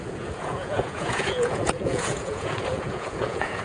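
Wind buffeting the microphone over choppy water, with a short sharp knock about two seconds in.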